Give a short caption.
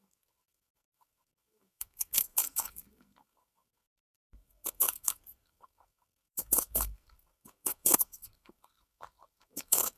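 Lop-eared rabbit crunching on a chunk of crisp fruit, close to the microphone.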